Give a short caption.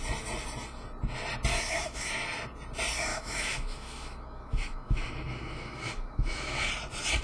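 Copic alcohol marker's chisel nib rubbing over paper: a soft, scratchy rasp in repeated strokes with short pauses between them and the odd light tap.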